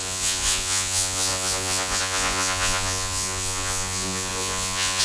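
Compressed-air blow gun hissing in rapid short blasts, blowing dust off air-conditioner casings, over a steady factory hum.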